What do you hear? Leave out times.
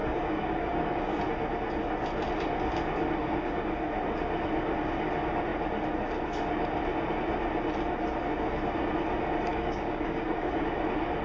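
Steady mechanical rumble and hum from a running household appliance, with a few faint light clicks.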